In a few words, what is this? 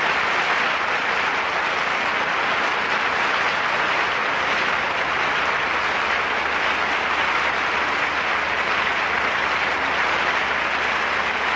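audience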